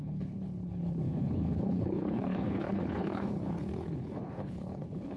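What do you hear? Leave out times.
Suzuki LTR450 quad's 450 cc single-cylinder four-stroke engine revving hard under racing throttle, heard from on board.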